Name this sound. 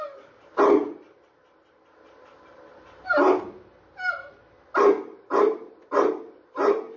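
dog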